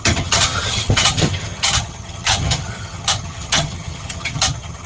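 Hoover Ecologic 1300 washing machine just set running on a cotton 60 programme, giving a run of sharp ticks about two a second, not quite evenly spaced.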